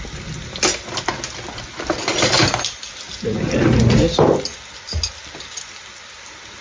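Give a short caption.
Chopped chicken tikka sizzling as it fries in an aluminium karahi on a gas hob.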